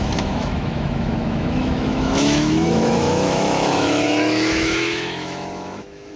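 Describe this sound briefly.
Car engines at full throttle, heard from inside a chasing car. The pitch climbs in long pulls and drops briefly at each gear change.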